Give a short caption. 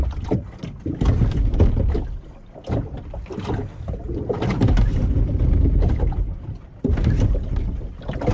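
Irregular knocks and wind noise.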